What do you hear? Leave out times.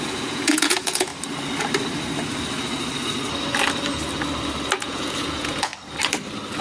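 Hard plastic toys cracking and snapping as a car tyre rolls over them on concrete: many irregular sharp cracks, a few much louder than the rest, over a low steady rumble.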